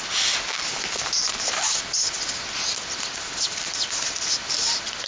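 A cat's paws and claws scratching and rustling on fabric sofa upholstery as it swipes and plays, in irregular soft scrapes and small taps.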